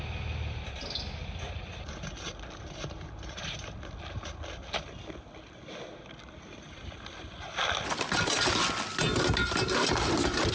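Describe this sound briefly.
Roofing job-site sounds: a low steady engine hum.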